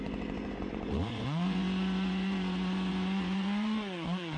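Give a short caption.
Stihl two-stroke chainsaw dropping back to idle.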